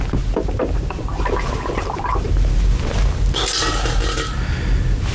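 Washing up at a basin: light knocks and handling sounds, with a short splash of water about three and a half seconds in.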